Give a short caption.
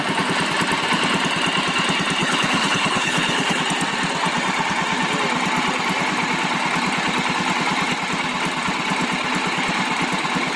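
Antique 1930s Lauson single-cylinder boat engine running steadily, a rapid, even stream of firing beats.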